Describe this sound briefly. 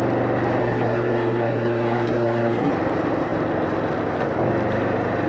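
1991 Harley-Davidson Sportster XL883's air-cooled V-twin engine running steadily at freeway cruising speed, with wind rushing over the microphone.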